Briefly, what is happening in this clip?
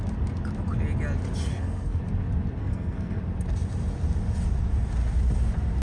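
Car cabin noise while driving slowly on a wet road: a steady low rumble of engine and tyres.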